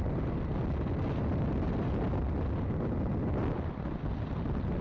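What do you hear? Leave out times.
Steady, loud wind rumble buffeting the microphone of a camera on a moving motorcycle, drowning out most other sound.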